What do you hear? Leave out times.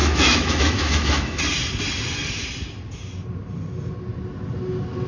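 A train running past on the rails: a loud low rumble with wheel clatter.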